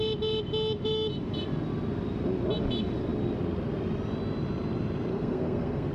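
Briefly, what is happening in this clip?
Motorcycle convoy at low speed: engines running together.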